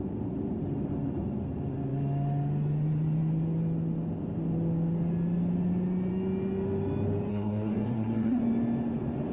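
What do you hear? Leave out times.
Lotus Emira's supercharged V6 engine pulling the car along in sport mode. Its revs climb slowly and fall back several times, as with gear changes.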